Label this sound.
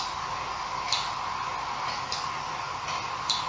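computer mouse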